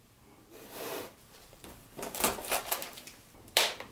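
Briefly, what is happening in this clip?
Unpacking a model train set by hand: packaging rustling.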